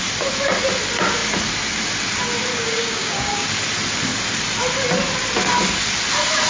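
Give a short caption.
Chicken hearts sizzling in oil in a frying pan as they are stirred with a wooden spoon, with a steady frying hiss and a few sharp knocks of the spoon against the pan.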